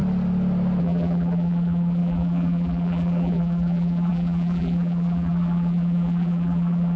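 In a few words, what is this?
UTV engine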